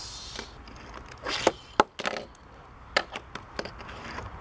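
Hot Wheels die-cast toy cars being handled on orange plastic track: a brief sliding hiss at the start, then a scattering of short clicks and knocks as the cars are picked up and set down.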